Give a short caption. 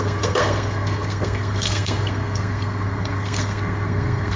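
Wet spinach leaves being handled in a stainless steel pan on the stove.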